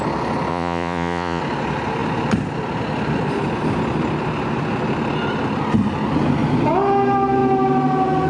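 Fire engine's diesel engine pulling away, with two sharp clicks about two and five and a half seconds in. Then, about six and a half seconds in, a Federal Signal e-Q2B siren winds up quickly and slowly winds down, imitating the mechanical Q2B.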